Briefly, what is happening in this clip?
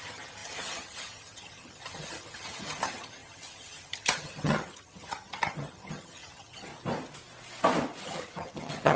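A dog chewing and crunching on frozen raw chicken portions: irregular crunches and cracks.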